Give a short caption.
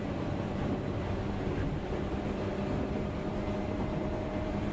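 Tokyu 8500 series electric train running at speed, heard from inside a motor car: steady wheel-on-rail rumble under the hum of the traction motors.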